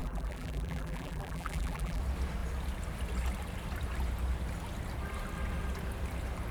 Pina, Recife - PE, República Federativa do Brasil - Pina Mangrove 02
First Recordings about the project Mangroves sound. Record using a H4n with the coworker Hugo di Leon.